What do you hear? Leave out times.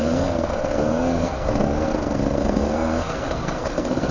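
Enduro dirt bike engine heard up close from on the bike, its pitch rising and falling over and over as the throttle is opened and closed along the trail.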